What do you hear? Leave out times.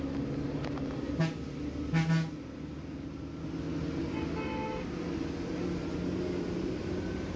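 Bus engine running steadily under road and wind rumble, heard from inside a Tamil Nadu state bus on the ghat road to Kodaikanal. A horn honks in short blasts.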